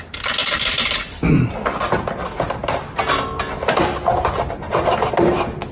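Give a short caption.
Plastic engine shroud being lowered onto a Briggs & Stratton single-cylinder engine and seated by hand: scattered light clicks and knocks of plastic against metal.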